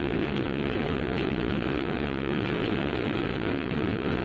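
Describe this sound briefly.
Steady, unchanging machinery noise of a ship running, a dense low-to-mid rush with no distinct strokes or events.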